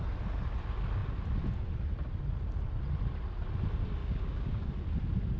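Wind buffeting the microphone over the steady rumble of a car driving along a road.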